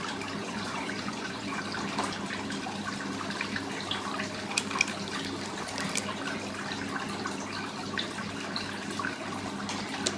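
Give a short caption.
Steady trickle of running water with a faint hum underneath, broken by a few sharp cracks as a caiman lizard crushes a snail's shell in its jaws.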